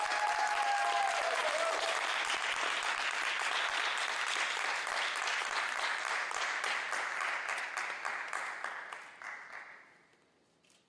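Audience applauding, with a few cheering voices near the start; the clapping thins out and fades away about nine and a half seconds in.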